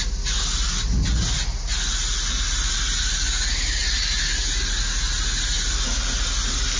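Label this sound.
spray paint can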